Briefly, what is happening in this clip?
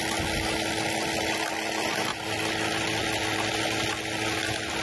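Steady whir of small electric motors from a radio-controlled CAT 950M scale-model wheel loader and a belt-driven model conveyor running, with a few short clicks and clatter from gravel tipping out of the loader's bucket.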